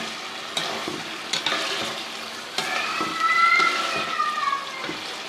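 Chana dal and masala frying in ghee in a pot, sizzling steadily as a spoon stirs it, with a few sharp clicks of the spoon against the pot. A high, slowly falling tone sounds for about a second and a half midway.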